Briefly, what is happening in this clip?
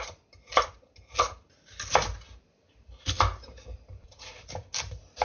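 Chef's knife chopping a carrot on a wooden cutting board.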